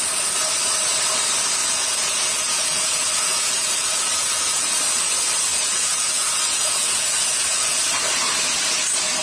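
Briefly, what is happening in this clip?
Vertical band sawmill running, its blade cutting through timber fed on the carriage.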